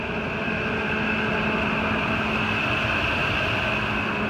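Ford F-250 pickup's engine idling steadily just after start-up, with the serpentine belt running on a newly replaced tensioner and no grinding or squeal to be heard: the noisy tensioner pulley has been cured.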